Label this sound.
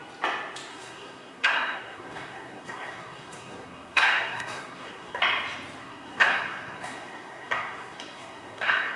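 footsteps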